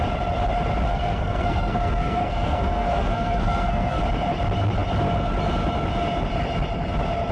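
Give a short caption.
A steady, unbroken low rumble with a constant high whine held over it, unchanging in pitch and level.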